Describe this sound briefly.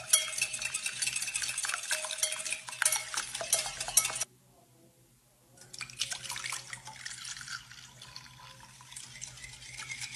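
Wire whisk beating eggs in a glass bowl, a quick run of clinks and scrapes of the wires against the glass.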